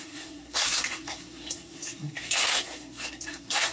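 Plastic zip-top bag crinkling and rustling in gloved hands as freeze-dried vegetable powder is shaken out of it into a blender jar, in three short bursts about two seconds apart near the start, middle and end, with quiet between.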